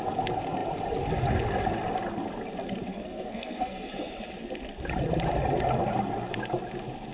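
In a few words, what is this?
scuba bubbles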